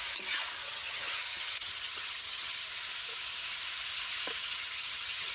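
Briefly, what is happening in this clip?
Food stir-frying in hot oil in a steel wok: sizzling, with a metal spatula scraping and clinking against the pan.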